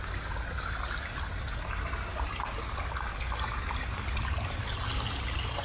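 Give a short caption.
Small stream trickling and splashing over rocks, a steady wash of water.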